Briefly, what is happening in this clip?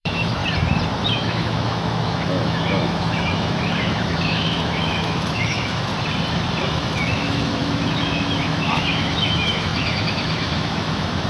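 Many short, high bird chirps and peeps over steady outdoor background noise.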